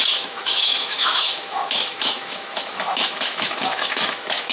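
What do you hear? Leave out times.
A metal fork stirring thick zucchini pancake batter in a mixing bowl: irregular clicks and taps of the fork against the bowl, with wet stirring sounds from the batter.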